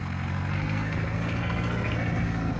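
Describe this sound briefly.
Engine of a tracked rice-sack carrier running loud under load as it crawls over rough ground, its pitch rising and falling with the throttle.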